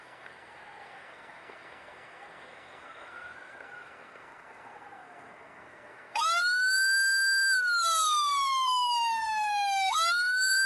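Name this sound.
siren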